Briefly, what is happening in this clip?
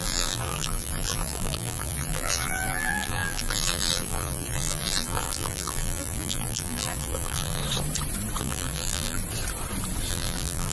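Chickens clucking.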